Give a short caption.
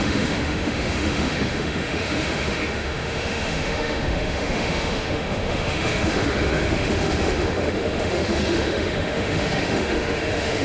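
CSX freight train of tank cars and covered hoppers rolling past, loud and steady: steel wheels rumbling on the rails with a regular clickety-clack over the rail joints.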